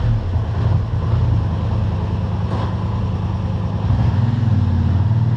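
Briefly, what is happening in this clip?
ATV engine running as the machine drives toward the listener pushing snow with its front plow blade, growing steadily louder as it comes closer.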